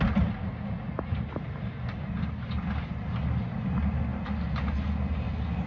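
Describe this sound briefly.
Caterpillar 950M wheel loader's diesel engine running as it plows snow, growing louder as it comes closer.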